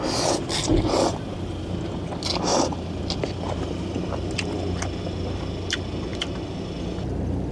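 A person eating cup ramen with chopsticks: slurping and chewing noodles in two short spells about a second and two and a half seconds in, then a few light clicks.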